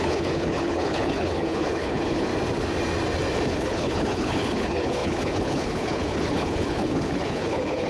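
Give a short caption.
Cars of a long passenger and flatcar train rolling past at speed close by: a steady, loud noise of steel wheels running on the rails, unbroken throughout.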